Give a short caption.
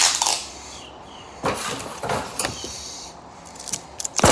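Duct tape being pulled off the roll and snipped with scissors, in four short bursts of ripping and rustling.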